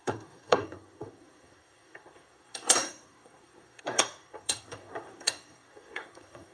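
A steel flat bar is laid on the metal base of a DeWALT DW872 chop saw and the saw's vise is slid up and screwed tight against it: a series of knocks and metallic clicks. The loudest, a ringing metal clack, comes about two and a half seconds in, followed by lighter, quicker clicks as the vise handle is worked.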